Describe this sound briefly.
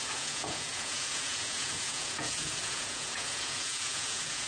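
Seafood in a wet black-pepper sauce sizzling in a frying pan while a spatula stirs it.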